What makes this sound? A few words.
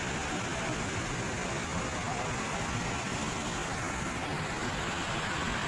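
lahar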